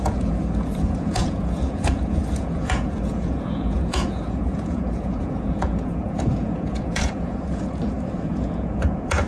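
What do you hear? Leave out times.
Scattered sharp clicks and taps, a dozen or so at irregular intervals, of a screwdriver and metal screws being worked on the cylinder heads of a small portable air compressor, over a low steady background hum.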